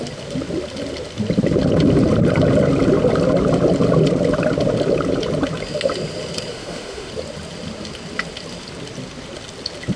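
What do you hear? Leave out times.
Scuba diver's exhaled bubbles from the regulator, heard underwater.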